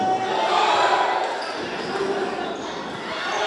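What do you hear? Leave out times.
Volleyball rally in an echoing indoor hall.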